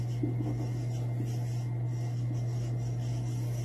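Felt-tip marker writing on a whiteboard, faint short strokes of the tip, over a steady low hum.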